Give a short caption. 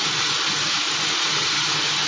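Spiral tube pipe welding machine running as it forms and seams a steel pipe: a steady hiss.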